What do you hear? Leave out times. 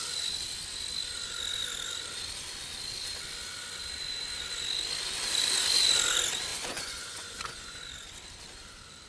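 Electric motor and drivetrain of an HPI E10 radio-controlled drift car whining at a high pitch as it is driven around, the whine wavering and swelling as the car speeds up, slows and passes.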